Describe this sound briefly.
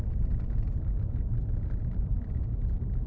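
A Jeep driving along a forest mountain road, heard from its back seat: a steady, loud low rumble of the moving vehicle.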